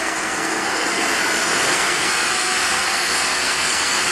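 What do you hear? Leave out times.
Boeing 747's four jet engines spooling up to take-off thrust.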